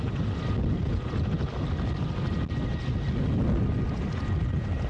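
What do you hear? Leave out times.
Kamov Ka-32 coaxial-rotor helicopter hovering low as it descends to land.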